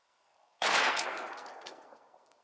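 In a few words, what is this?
handgun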